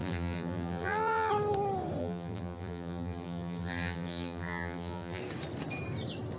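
A cat meows once, a single drawn-out call about a second in that rises and then drops away at its end. A couple of short chirps follow near the middle over steady outdoor background noise.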